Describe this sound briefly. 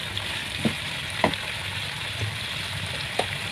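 Chicken wings sizzling as they stir-fry in spice paste in a non-stick wok, a steady hiss with a few short scrapes of a spatula against the pan.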